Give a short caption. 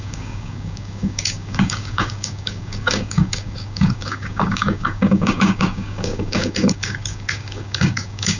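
Irregular small clicks and taps from a precision screwdriver, tweezers and tiny screws against the plastic back case of a Casio fx-3600Pv calculator, as the case screws are taken out to reach the battery.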